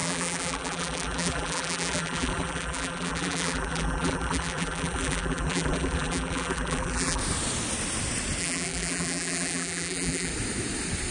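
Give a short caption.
Strong flow of water gushing out of a large concrete pipe outfall and churning into a stream: a steady rushing, splashing noise.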